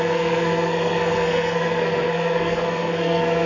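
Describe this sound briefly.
Used-tyre bead-wire pulling machine running with a steady, even hum.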